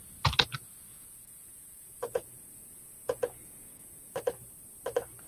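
Computer keyboard and mouse clicks: a few quick keystrokes at the start, then separate clicks that each come as a quick double tick, about one a second, as options are ticked in a dialog box.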